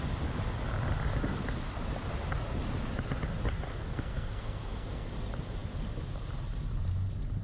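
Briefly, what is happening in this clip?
Bay boat's motor running at full throttle, a steady engine hum under heavy wind buffeting on the microphone.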